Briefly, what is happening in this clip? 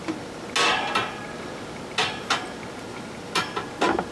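A table fan's wire front guard being handled and fitted back onto the rear guard: about a dozen irregular clicks and taps.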